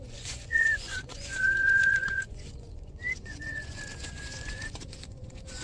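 Someone whistling a few long, held notes, each about a second long with a short slide into it, the later ones softer.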